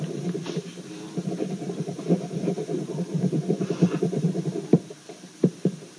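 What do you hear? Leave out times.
Muffled low rumbling room noise with scattered knocks and clicks on an old 1968 tape recording.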